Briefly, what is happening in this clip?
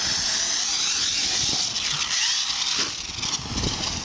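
HPI Savage Flux RC monster truck's brushless electric motor and drivetrain whining on a 6S LiPo pack, the high-pitched whine rising and falling in pitch over and over as the truck speeds up and slows.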